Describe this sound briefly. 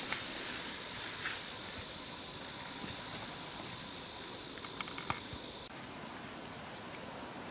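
A steady, high-pitched drone of forest insects, with scattered light clicks and rustles.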